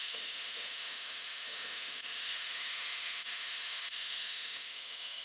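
Mackerel frying in hot coconut oil in a nonstick pan, a steady sizzling hiss with a few faint ticks as the fish are turned over with metal tongs.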